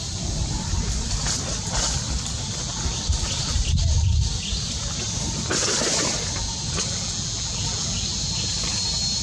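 Outdoor tree-canopy ambience: a steady high insect drone with a few short faint chirps, and one loud, brief noise about five and a half seconds in.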